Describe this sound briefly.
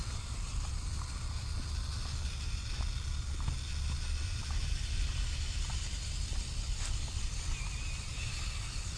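Axial Capra RC crawler's electric motor and geared drivetrain whining faintly as it crawls over gravel and grass, with scattered clicks of tyres on stones.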